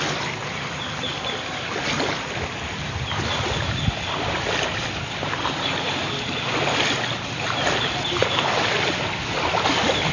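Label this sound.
wading footsteps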